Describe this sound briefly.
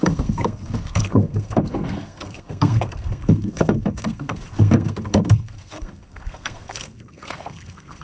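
Water splashing and slapping against the hull and outrigger of a small outrigger boat on choppy sea.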